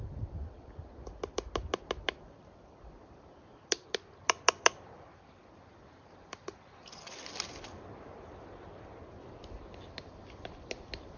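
Ground coffee being poured and spooned into a stainless steel moka pot filter basket: scattered sharp taps and clicks of a cup and a wooden spoon against the metal, with a loud cluster of four or five taps about a third of the way in. A short rustling hiss of pouring grounds comes a little past halfway.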